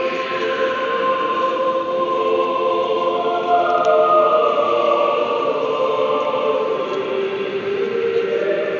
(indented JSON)
{
  "title": "Исаакиевская пл., Санкт-Петербург, Россия - Christmas in St. Isaacs Cathedral",
  "date": "2019-01-07 00:25:00",
  "description": "Christmas in St. Isaac's Cathedral",
  "latitude": "59.93",
  "longitude": "30.31",
  "altitude": "17",
  "timezone": "GMT+1"
}